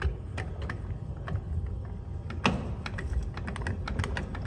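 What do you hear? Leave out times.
Irregular light clicks and ticks over a faint low rumble as an electric Tesla Model Y creeps backward on concrete, bringing its hitch ball under a trailer coupler.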